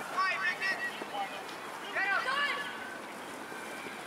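Distant shouting voices at a football game: two short high-pitched yells, one about half a second in and one just after two seconds, over faint background crowd noise.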